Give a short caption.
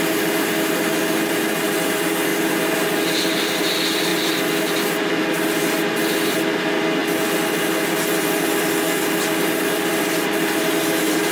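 Paint spray booth running with a steady fan hum and the hiss of a compressed-air paint spray gun, whose high hiss stops briefly several times as the trigger is let off between passes.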